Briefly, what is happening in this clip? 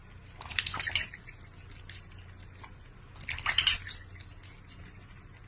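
Water splashing and dripping in a large stainless steel bowl as a duck dips its bill in and a cat laps from it, with small drips and ticks throughout.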